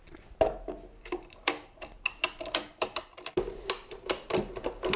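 Hand-held pipe cutter being squeezed through 32 mm polyethylene pipe: a run of sharp, irregular clicks and snaps, several a second.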